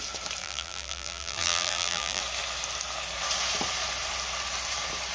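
Chicken pieces sizzling in hot oil with browned onions in a steel pot. The sizzle gets louder about one and a half seconds in as more pieces go in, then holds steady.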